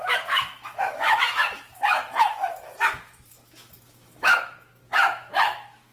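Small dogs barking and yapping during rough play: a quick run of barks, a short lull about three seconds in, then three sharp single barks.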